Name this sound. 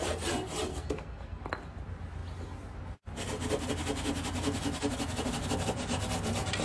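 hand saw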